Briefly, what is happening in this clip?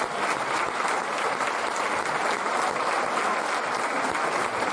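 Audience applauding, a dense, steady clapping that keeps going without a break, with a few voices calling out over it.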